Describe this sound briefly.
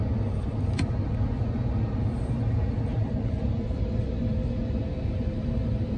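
Steady low rumble of engine and airflow noise inside the cabin of an Airbus A350 descending on approach, with a faint steady hum above it.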